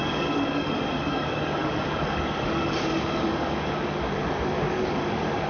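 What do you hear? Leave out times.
Diesel multiple unit pulling out along the platform, its engine note rising as it gathers speed, with wheels running on the rails.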